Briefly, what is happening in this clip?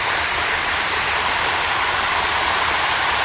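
Muddy floodwater running over a low-water crossing and cascading down the dirt bank: a steady, even rushing. The creek is still overflowing the road after heavy rainfall.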